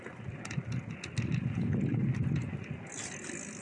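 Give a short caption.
A bicycle being ridden, with steady tyre noise and many small irregular clicks and rattles from the bike.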